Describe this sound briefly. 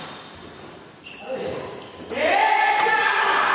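Badminton doubles rally in a hall.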